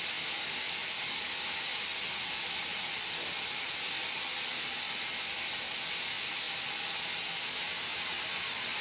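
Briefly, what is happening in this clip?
Large vertical band sawmill running and sawing a mahogany log lengthwise into boards. The blade's cut makes a loud, steady, even hiss-and-whine with no pauses.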